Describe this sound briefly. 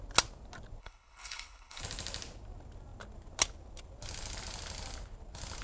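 Airsoft rifle handled and fired.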